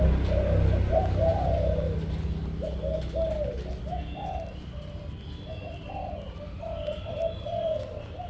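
Spotted doves cooing: a steady string of short, low, rounded coos. A low rumble fades out over the first few seconds, and faint higher chirps from other birds come in later.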